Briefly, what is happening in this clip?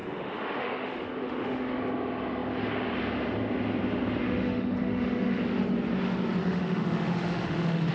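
Two Douglas C-47 Dakotas flying past in formation, their twin Pratt & Whitney radial engines droning.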